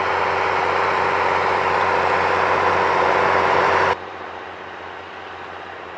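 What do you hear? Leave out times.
Tractor diesel engine under load, pulling a tillage implement across a field, growing louder as it comes close.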